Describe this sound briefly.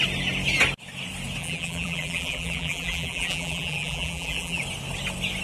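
A flock of 12-day-old broiler chicks peeping, many high chirps overlapping into a dense continuous chatter.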